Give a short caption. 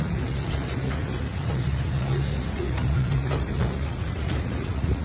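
Oyster omelette of egg, oysters and starch batter sizzling steadily on a hot flat griddle, with a low steady hum underneath and a few faint clicks.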